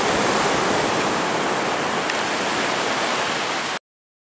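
Steady rushing noise of surf on a sandy beach, which cuts off suddenly about four seconds in.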